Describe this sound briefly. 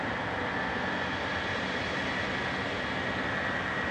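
John Deere X9 combine harvesters running steadily while harvesting wheat: a continuous machine drone with a steady high whine on top.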